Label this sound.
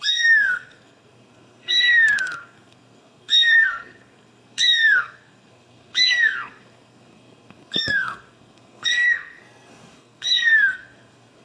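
kitten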